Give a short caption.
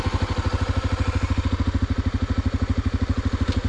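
Single-cylinder engine of a Honda XR250 Tornado motorcycle idling with an even, quick pulse.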